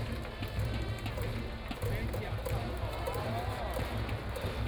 新莊區立德里, New Taipei City - Baseball field
Baseball field, Cheers and refueling sound baseball game, Binaural recordings, ( Sound and Taiwan - Taiwan SoundMap project / SoundMap20121115-31 )